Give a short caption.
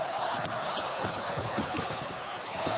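Game sound from a basketball game in a gym: a basketball bouncing on the hardwood court again and again, over a steady background of crowd and player voices.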